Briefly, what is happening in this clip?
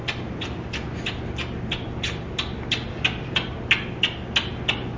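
A couple kissing as fast as they can.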